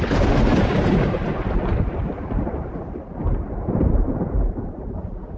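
A loud rumble like thunder that starts suddenly and slowly fades away.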